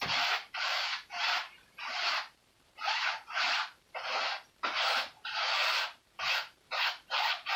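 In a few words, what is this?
paintbrush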